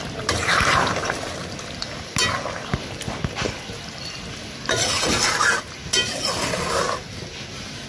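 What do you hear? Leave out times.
A flat metal spatula stirring and scraping chicken pieces through thin gravy in a metal karahi, with several sharp clinks of the spatula against the pan between swishing strokes.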